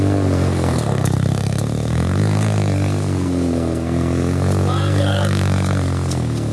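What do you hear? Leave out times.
Sport quad's engine revving up and down as the quad is slid round in tight circles on loose dirt.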